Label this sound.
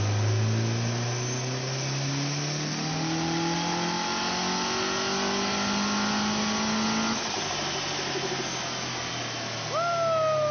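car engine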